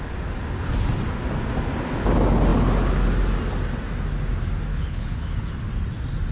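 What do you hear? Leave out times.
Outdoor ambience: a steady low rumble.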